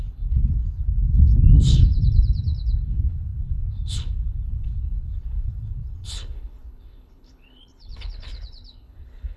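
Small songbirds chirping, with a fast trill twice, over a low rumble that fades about two-thirds of the way through. A short, sharp hiss comes about every two seconds.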